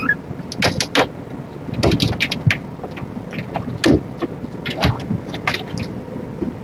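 Kittens scuffling and wrestling, making faint irregular clicks and scratches, the loudest about three and a half seconds in. A short high mew comes at the very start.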